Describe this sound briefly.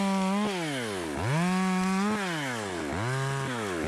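A steady engine drone runs throughout.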